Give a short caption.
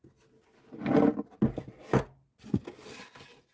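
Intermittent handling noise: sharp knocks and clicks with stretches of rubbing and scraping, as plastic action figures and a small wooden box are handled.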